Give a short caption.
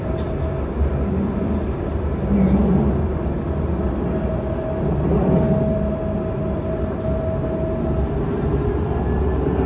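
Dubai Tram running, heard from inside the car: a steady rumble from the wheels on the rails.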